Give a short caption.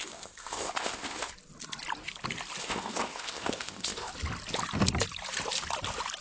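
Hooked shad splashing at the surface beside a kayak as it is pulled in by hand on the line, with clicks and rustles of handling.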